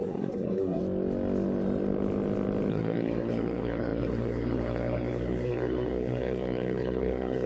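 Yamaha NMAX scooter's single-cylinder engine, breathing through an AHM aftermarket exhaust, under hard acceleration. The exhaust note rises in pitch over the first second or two, then holds at a fairly steady pitch while road speed keeps climbing, as the CVT does its work.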